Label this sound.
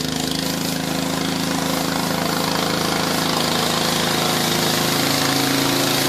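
garden tractor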